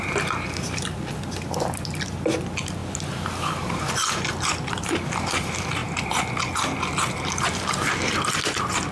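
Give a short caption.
A person chewing and biting food close to the microphone: irregular wet mouth clicks and soft crunches.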